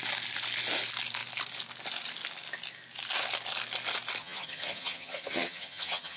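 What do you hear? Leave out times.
Plastic snack-cake wrapper being torn open and crinkled in the hands.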